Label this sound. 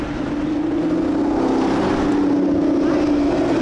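car engine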